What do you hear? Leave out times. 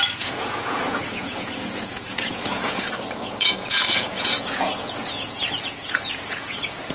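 Metal spoon scraping the scales off a tilapia on a wooden board: a steady run of short, quick scrapes. Chickens cluck in the background.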